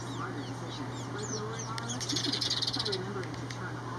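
House sparrows chirping, then a loud, harsh, rapid chatter lasting about a second from about halfway through.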